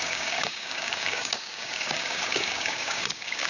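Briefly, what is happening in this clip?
Condor Hudson Bay large survival knife, 8.5-inch 1075 carbon steel blade, chopping through a thin stick laid on a log: about a dozen sharp chops at uneven intervals, each aimed at cutting the stick in one blow. A steady trickling, like running water, sits behind the chops.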